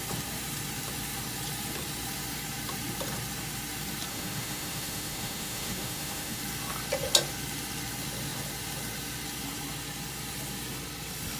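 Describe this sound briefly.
Vegetable stew sizzling in a pot under a glass lid: a steady hiss.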